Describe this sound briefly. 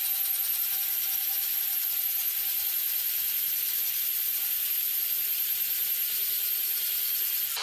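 Electric angle grinder with an 80-grit sanding disc running at steady speed with a high whine while it is passed lightly over an aluminum boat seat base to sand off corrosion.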